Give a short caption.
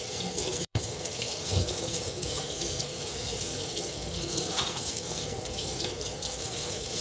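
Fish and vegetables frying in vegetable oil in a Dutch pot on medium-high heat.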